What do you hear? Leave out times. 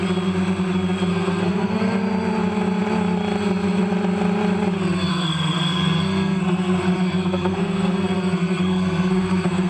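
Multirotor drone's electric motors and propellers whining steadily, picked up by the camera on the drone itself.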